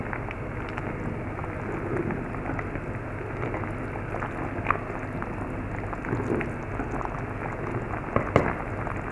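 Thick soup boiling in a pot, a faint steady bubbling with scattered sharp pops, the loudest a pair about eight and a half seconds in.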